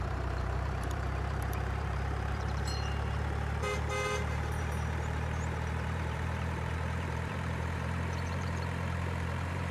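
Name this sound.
truck engine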